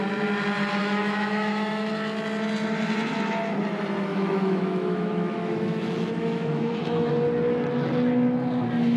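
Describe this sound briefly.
Several Mini Stock and Hornet four-cylinder race car engines running at speed together on the oval, their pitches rising and falling as the cars lap and pass.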